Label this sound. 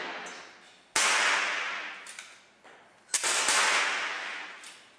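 air rifle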